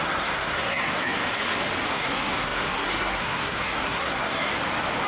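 Steady street noise: an even din with no distinct events.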